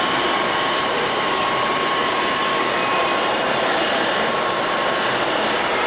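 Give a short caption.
LL-302 robot vacuum cleaner: a few short beeps as its control button is pressed.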